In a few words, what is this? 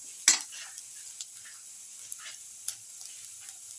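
stirring spoon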